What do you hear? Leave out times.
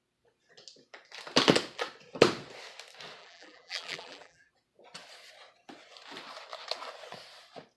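Utility knife slicing through packing tape and cardboard on a shipping box, with cardboard scraping and rustling in irregular bursts.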